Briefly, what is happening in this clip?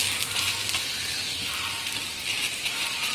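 Puran poli frying in oil on a flat nonstick pan, sizzling steadily.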